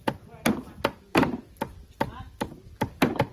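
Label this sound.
knife chopping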